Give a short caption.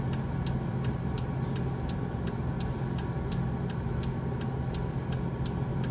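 Car wash tunnel machinery heard from inside a car.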